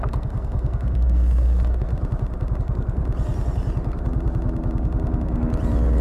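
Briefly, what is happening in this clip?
Motorcycle engine running as the bike is ridden, an even low pulsing.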